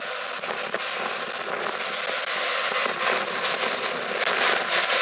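A Class 91 electric locomotive and its Mk4 coaches rolling along the track, a steady rushing wheel-on-rail noise with scattered crackling clicks that grows louder as the locomotive draws close.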